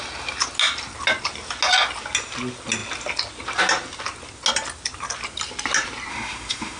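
Metal knives and forks clinking and scraping against plates as steak is cut, in irregular sharp clicks and short scrapes.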